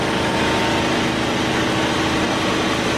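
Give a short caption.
Portable generator set's engine running steadily and charging, now that its blown main fuse has been replaced.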